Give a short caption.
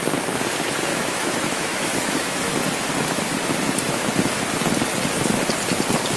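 Steady rain, a dense, even patter of drops on an umbrella held overhead and on the wet paved lane.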